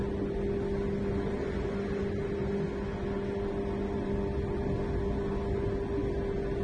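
JR West 115 series 3000-subseries electric train running at steady speed, heard through a fully open window: a loud, even rush of running noise over a steady motor and gear hum. A lower note in the hum fades out about three seconds in.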